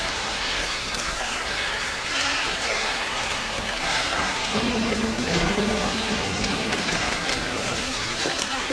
La Coupole Intérieur Helfaut, France - La Coupole - Intérieur
France métropolitaine, France, 16 February 2022, ~16:00